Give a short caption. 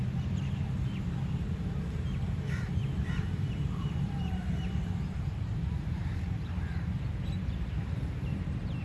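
Scattered short bird calls over a steady low rumble.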